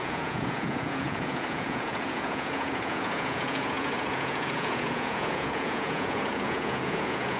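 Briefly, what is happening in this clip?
Helicopter engine and rotor noise.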